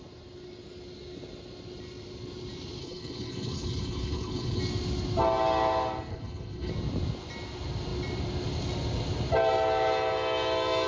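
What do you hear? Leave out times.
Locomotive air horn sounding a chord in the long-long-short-long pattern, the standard warning for a grade crossing. The last long blast is the longest. Between the blasts the train's wheels rumble and click rhythmically over the rail joints.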